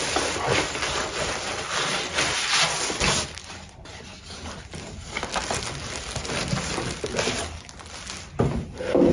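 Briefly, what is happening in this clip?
Plastic packaging crinkling and tearing as a parcel is unwrapped by hand, with scattered small rustles and clicks.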